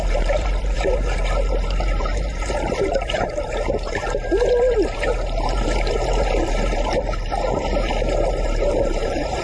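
Muffled underwater recording: water sloshing and bubbling around the microphone over a steady low hum, with one short arching sound about halfway through.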